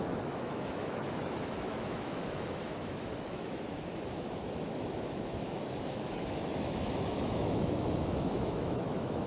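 Ocean surf washing onto a beach: a steady rush of waves that swells to its loudest about seven and a half seconds in.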